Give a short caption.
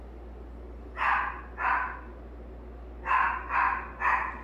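A dog barking.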